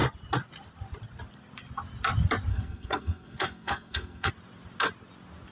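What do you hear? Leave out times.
A blade chopping at a wooden shelter pole: about a dozen sharp strikes at an uneven pace, with short pauses between groups.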